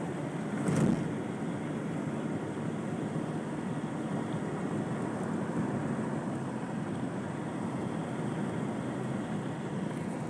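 Steady road and engine noise heard inside the cabin of a moving car, with a single short thump about a second in.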